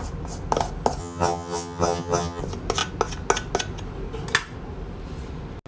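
A metal utensil scraping and knocking against a stainless steel bowl as thick bread batter is scraped out into a metal loaf pan: a quick run of short clicks, about four a second, that dies down about four and a half seconds in.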